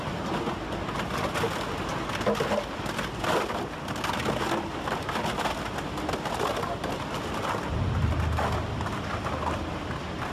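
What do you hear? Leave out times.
Plastic bottle washing and recycling line running: a steady wash of machine and water noise.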